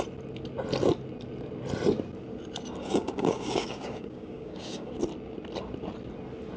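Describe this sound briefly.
Close-miked mukbang eating of a thick-noodle soup: slurping noodles and chewing, with crunchy bites, in irregular bursts.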